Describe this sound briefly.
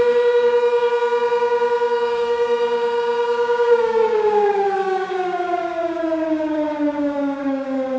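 Sentry 16V1T-B outdoor warning siren sounding the Alert signal, one steady tone.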